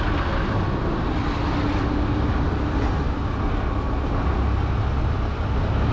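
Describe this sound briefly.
Motorbike on the move at a steady speed: engine running under steady road noise.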